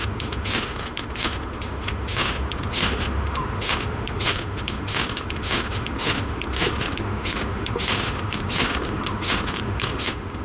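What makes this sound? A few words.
ferro rod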